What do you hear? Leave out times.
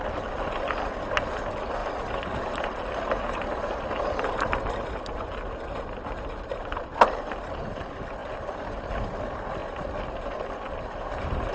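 Tyres rolling over a loose gravel track, a steady rushing noise with scattered small clicks and rattles.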